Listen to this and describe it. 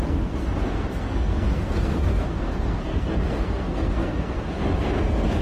NYC Subway. A train express on northern Manhattan. 10 PM
Subway train off peak hours going Southbound on upper manhattan. Noisy car. A couple of stops. Some people chatter.